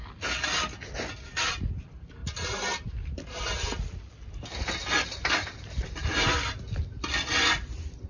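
A shovel scraping dirt across a concrete pool floor and a push broom sweeping, in repeated rough strokes about a second apart.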